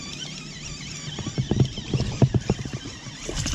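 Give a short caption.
Baitcasting reel cranking, with short clicks and knocks of rod and reel handling, as a largemouth bass is reeled in on a topwater bait.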